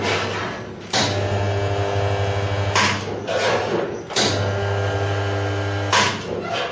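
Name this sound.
spot welder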